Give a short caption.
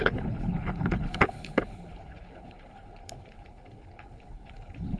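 Scuba diver's regulator breathing underwater.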